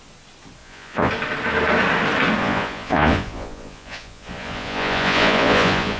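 Plywood subfloor sheets being slid across one another onto a stack: a scrape starts about a second in, a sharp wooden slap comes a little past halfway, and a longer sliding scrape follows near the end.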